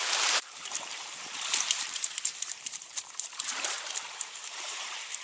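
Shallow seawater washing and trickling along a coral-rubble beach, with a short loud rush of noise in the first half second that cuts off suddenly, then scattered small clicks and crunches.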